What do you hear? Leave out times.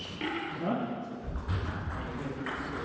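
Table tennis balls clicking and pinging off tables and bats at irregular intervals in a large hall, with people talking in the background.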